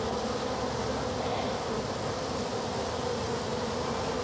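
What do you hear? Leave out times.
A honey bee swarm buzzing: the steady hum of many bees flying around the cluster.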